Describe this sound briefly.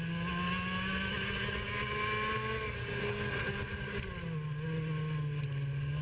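IAME X30 125cc single-cylinder two-stroke kart engine at racing speed, heard onboard: its note climbs as the kart accelerates and drops as it slows for corners, over and over.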